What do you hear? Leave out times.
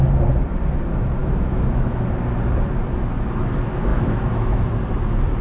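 BMW M340i's turbocharged 3.0-litre inline-six running and pulling through the gears, heard from inside the cabin over steady road noise.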